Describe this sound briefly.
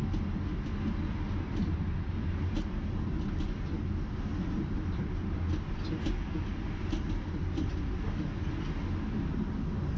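Budapest tram running along its line: a steady low rumble of wheels on rail with scattered clicks.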